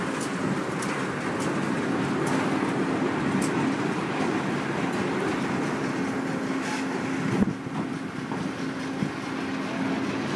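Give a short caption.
Sawmill log-handling machinery running: a steady mechanical din with a low hum, clatter and a few sharp knocks.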